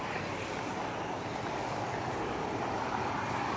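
Steady rushing outdoor noise that swells slightly toward the end.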